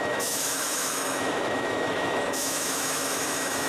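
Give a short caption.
R62A subway train at the platform: two bursts of hissing.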